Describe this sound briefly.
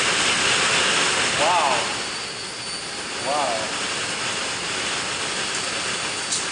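Fan of a home-made tornado machine running, a loud, steady rush of moving air strong enough to suck a sheet up off the table.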